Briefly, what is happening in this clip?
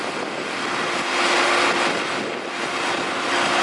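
Ford TW-35 tractor's turbocharged six-cylinder diesel engine running steadily under load while pulling front- and rear-mounted ploughs.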